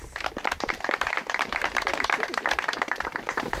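A small group clapping by hand. The applause builds about half a second in and stops just before the end.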